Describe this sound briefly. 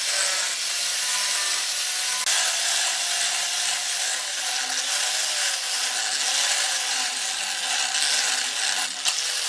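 Electric angle grinder with a sanding disc grinding a steel knife blade, its pitch wavering as the load changes.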